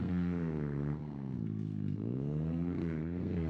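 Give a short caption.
Small pit bike engine revving up and down over and over as it is ridden around a dirt track.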